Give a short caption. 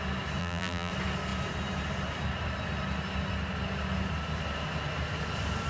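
Liebherr 984 Litronic shovel excavator digging: its big diesel engine and hydraulics run steadily under load, a low drone with a steady high whine over it.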